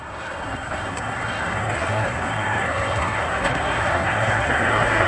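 Jet aircraft engines heard as a steady roar that grows slowly louder as the plane nears.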